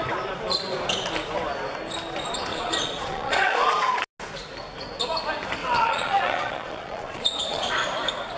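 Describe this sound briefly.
Indoor basketball game sound: a basketball bouncing on a hardwood court among players' and spectators' shouting voices, echoing in a large hall.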